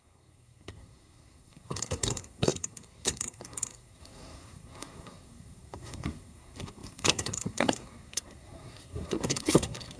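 Irregular knocks and rattles of a fish flopping on a plastic measuring board in a kayak while hands try to hold it still, in clusters of quick clatter with handling noise between.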